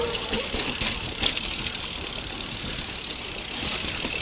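Mountain bike ridden over wet, rocky singletrack: tyres rolling and the bike rattling. Sharper knocks come about one and a half seconds in and again near the end as it goes over rocks.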